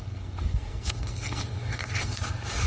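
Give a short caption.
Cardboard knife packaging being handled and moved: a few light taps and rustles.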